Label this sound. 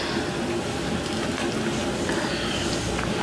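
room tone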